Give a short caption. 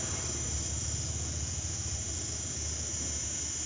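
Outdoor ambience: a steady high-pitched hiss over a low rumble.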